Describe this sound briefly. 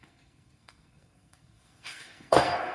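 Light metallic clicks and clinks of hand work on a rear brake line fitting.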